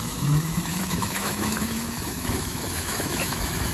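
Electric scooter pulling away over gravel: a low motor hum rises in pitch over the first two seconds, with tyres crunching on loose stones.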